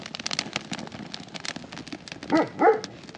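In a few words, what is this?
dog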